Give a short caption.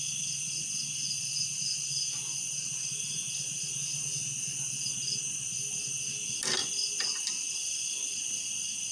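A steady, high-pitched chorus of insects trilling, one strand pulsing rapidly. A few sharp clicks break through it, three of them louder, spread across the stretch.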